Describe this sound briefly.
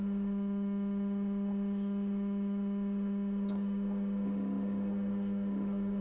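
Steady, faint electrical hum, with a few faint clicks now and then.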